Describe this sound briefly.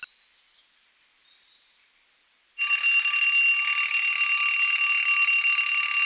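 Ringing alarm: two bursts of rapid beeps, each trailed by fading echoes.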